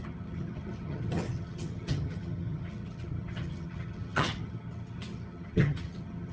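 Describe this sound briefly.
Scattered household knocks and clicks over a steady low hum.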